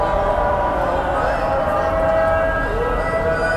Istanbul, Tarlabasi - Sound of prayer from the roof on the 5th floor
12 August, 22:00